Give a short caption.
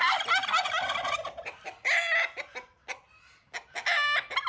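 Domestic turkeys and chickens calling in loud bursts, with turkey gobbling and hen clucking.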